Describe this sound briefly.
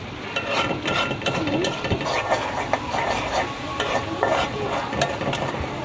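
Spice paste sizzling in oil in a black iron kadai, with a metal spatula stirring and scraping against the pan.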